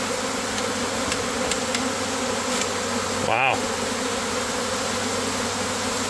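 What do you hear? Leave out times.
Swarm of honey bees buzzing steadily around an open hive as they are shaken in from a box, with scattered light knocks and taps.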